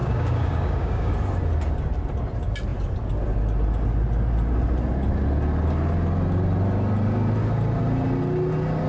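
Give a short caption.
A 1970 Volkswagen van's rebuilt engine pulls through the gears, heard from inside the cab. Its note climbs steadily under acceleration.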